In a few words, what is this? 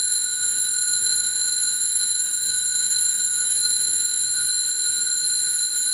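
bell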